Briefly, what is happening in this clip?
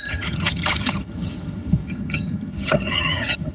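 A cleaver chopping on a wooden board: sharp knocks, one with a brief metallic ring.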